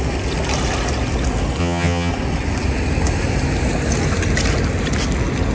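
Wind buffeting the microphone outdoors: a steady low rumble with a few faint clicks.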